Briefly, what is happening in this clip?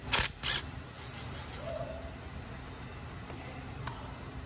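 Steady low workshop drone, with a few sharp clicks and knocks from parts and tools being handled while a car battery's hold-down bracket and cover are taken off.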